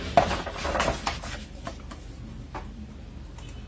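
A stiff paper pattern sheet being picked up and turned over on a worktable: rustling with light taps and clicks, mostly in the first couple of seconds.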